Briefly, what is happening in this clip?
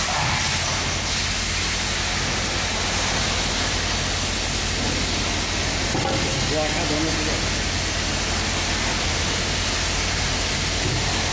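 Steady hiss over a low hum from running workshop machinery.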